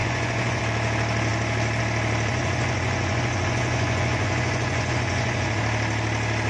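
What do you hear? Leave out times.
Diesel tractor engine running steadily while the tractor drives, heard from the driver's seat.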